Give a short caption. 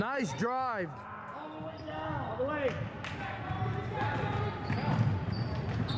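Basketball game on a hardwood gym floor.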